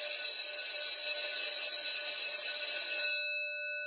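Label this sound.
bell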